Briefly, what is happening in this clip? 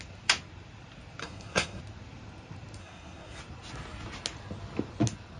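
Kitchen handling sounds: scattered sharp clicks and knocks of cookware and utensils being set down and moved.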